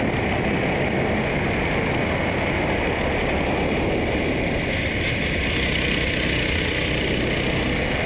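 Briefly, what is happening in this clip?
Racing go-kart engine running at race pace through a lap, its note easing and picking up again with the throttle through the corners, over a constant rush of wind.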